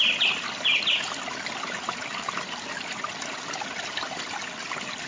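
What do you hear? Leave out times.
Stream water trickling and running steadily, with short high bird chirps coming in small clusters several times.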